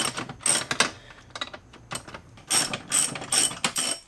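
A hand ratchet clicking through short strokes on the seat-mounting bolts of a van's driver seat. There are two runs of about four quick strokes, one at the start and one from a little before three seconds in, with a pause between.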